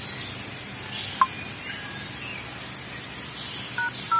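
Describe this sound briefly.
Keypad tones from a Xiaomi Redmi 3 smartphone's dial pad as its touchscreen is tapped.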